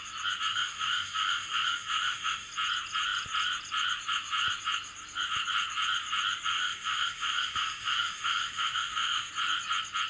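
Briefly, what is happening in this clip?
Chorus of frogs calling.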